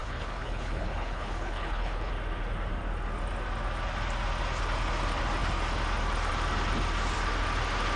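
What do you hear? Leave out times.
Steady low engine rumble with outdoor background noise.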